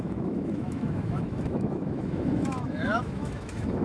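Wind rumbling on the microphone throughout, with faint background voices; about three seconds in, a brief high sliding sound rises and falls.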